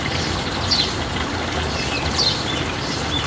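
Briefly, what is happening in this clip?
Water trickling and pouring steadily into a garden pond.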